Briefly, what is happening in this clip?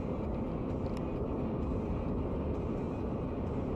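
Steady road and engine noise of a car cruising on a concrete motorway, heard from inside the cabin.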